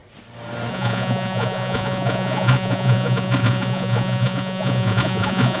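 Gas-powered leaf blower running steadily: an even engine hum under a wide rush of air. It fades in over about the first second, then holds.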